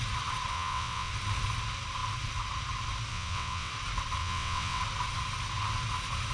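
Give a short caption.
Honda CBR250R's single-cylinder engine running steadily at highway cruising speed, under heavy wind rumble on the microphone, with a constant high whine.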